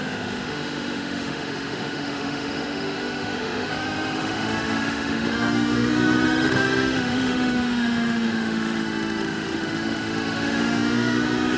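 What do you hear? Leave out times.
Motorcycle engine under way.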